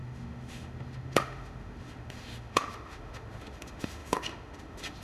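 Pickleball paddles hitting a hard plastic pickleball in a rally: three sharp pocks about a second and a half apart, the second about a second and a half after the first. Lighter ticks fall between the later hits.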